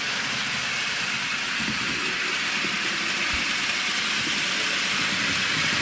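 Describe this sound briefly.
H0 scale model freight wagons rolling over the track: a steady rolling rush of metal wheels on rail.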